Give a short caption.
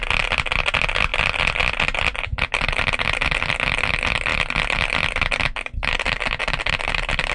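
Fast typing on a Leobog Hi98 mechanical keyboard with Leobog Barbie linear switches and PBT Cherry-profile keycaps: a dense, continuous run of keystrokes broken by several short pauses.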